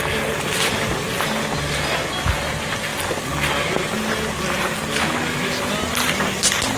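My 4 Sons M4 battery backpack sprayer running, its pump giving a steady low hum under the hiss of water spraying from the wand nozzle, with footsteps through grass and a couple of sharp clicks near the end.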